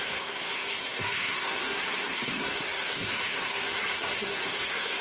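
Beef frying with yogurt, red chilli and salt in a pressure-cooker pot, sizzling steadily while a wooden spoon stirs it, scraping and knocking against the pot every second or so. This is the bhuna stage, frying the meat until the yogurt's water dries off.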